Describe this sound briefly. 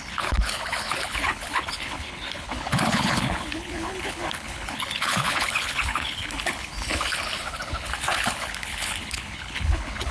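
Ducks calling as they gather for food.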